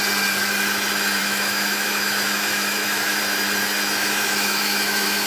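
Electric countertop blender running at full speed, blending a strawberry milkshake: a steady motor hum with a whine above it and the churning of the liquid in the jug.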